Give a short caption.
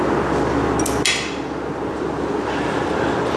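Water sloshing and dripping in a steel can as a hand fishes a freshly quenched aluminum bronze casting out of it.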